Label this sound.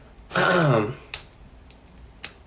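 clicks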